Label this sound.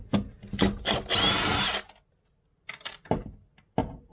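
cordless drill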